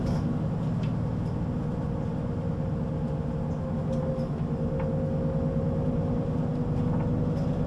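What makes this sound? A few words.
bus engine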